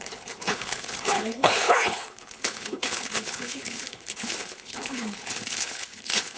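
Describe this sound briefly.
Red gift wrapping paper crinkling and crumpling as a present is torn open by hand, an irregular run of rustles and crackles.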